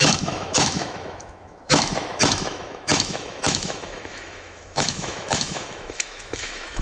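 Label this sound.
rifle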